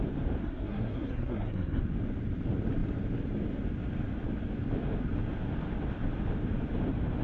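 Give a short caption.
Kawasaki KLE 500's parallel-twin engine running under way on a gravel trail, heard through an onboard camera with wind and tyre noise.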